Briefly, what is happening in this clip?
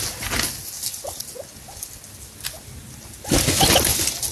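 Birds feeding on a wooden stump of crushed maize in dry leaf litter: faint scattered pecking taps and scrabbling.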